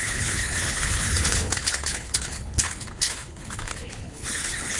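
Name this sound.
spray can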